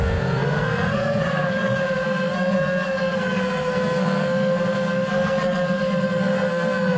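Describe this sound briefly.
An FPV racing quadcopter's motors and propellers whine steadily, as heard from the camera on board. The pitch wavers up and down with the throttle.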